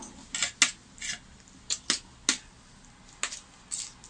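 Steel spoon clinking and scraping against a metal bowl while scooping potato curry: several sharp, irregular clinks.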